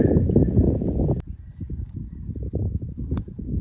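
Wind buffeting the microphone, a steady low rumble, with two short sharp ticks, one about one and a half seconds in and one near the end.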